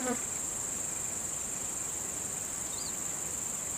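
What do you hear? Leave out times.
Swamp insects buzzing in a steady high-pitched chorus.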